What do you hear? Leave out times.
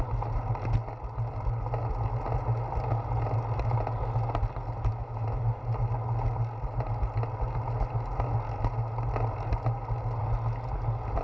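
Steady low rumble of a bicycle rolling along a concrete path, with wind and road vibration heard through a handlebar-mounted GoPro Hero 4, with a few faint ticks.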